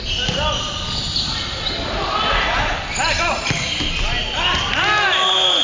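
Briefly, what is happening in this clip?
Indoor volleyball being played in a large, echoing gym: the ball is struck and bounces on the hardwood floor, amid players' indistinct voices calling during the rallies.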